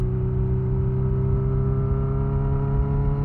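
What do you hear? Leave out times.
1975 Honda CB550F's inline-four engine running at road speed, its note climbing slowly and breaking briefly a few times, with wind rushing over the microphone.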